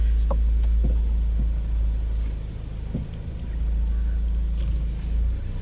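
Low, steady rumble of a car heard from inside the cabin, easing for a moment about halfway through, with a few faint small clicks.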